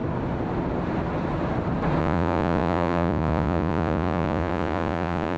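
Passenger ferry under way: its engines run with a steady low hum under the rush of water along the hull.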